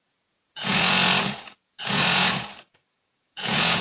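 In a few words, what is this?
sewing machine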